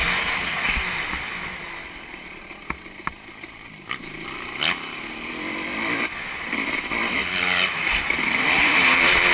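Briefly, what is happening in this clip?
Dirt bike engine revving up and down through the gears as it rides a motocross track, picked up by an on-board camera with wind buffeting the microphone.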